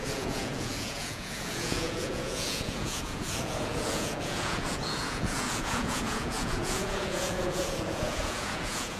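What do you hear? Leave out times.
Blackboard eraser scrubbing across a chalkboard in a run of back-and-forth strokes, wiping off chalk writing.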